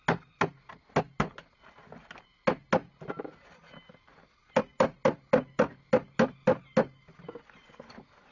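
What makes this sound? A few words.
wood chopping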